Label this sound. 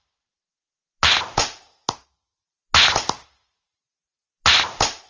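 sound effect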